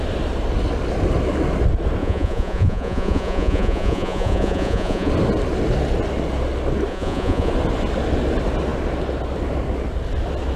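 Small waves washing onto a sandy shore, with wind buffeting the microphone. Two brief knocks about two seconds in.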